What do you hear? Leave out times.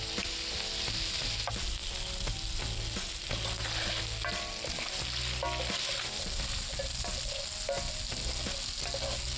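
Potato chunks sizzling in hot fat in a cast iron skillet, with a wooden spoon stirring them and clicking against the pan now and then.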